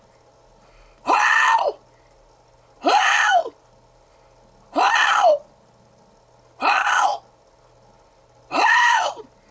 Sound effects > Animals
TOONAnml-Blue Snowball Microphone, MCU Fox, Howl, Human Imitation Nicholas Judy TDC
A fox howl. Human imitation. Sounds almost realistic.